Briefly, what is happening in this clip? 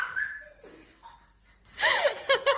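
People laughing in two bouts.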